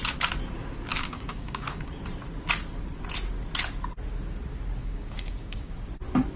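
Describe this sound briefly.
Hard plastic clicking and handling noise from a Bandai DX Desire Driver toy belt being turned over and worked by hand: irregular sharp clicks.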